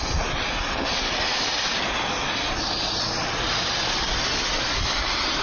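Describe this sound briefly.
Coloured smoke bomb burning with a steady hiss that swells and eases now and then, with wind buffeting the microphone.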